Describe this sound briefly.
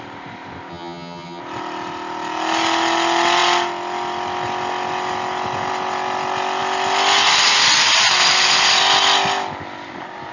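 Chevrolet Camaro ZL1 1LE's supercharged 6.2-litre V8 on track, running at part throttle through corners between several pulls at full throttle that rise in pitch.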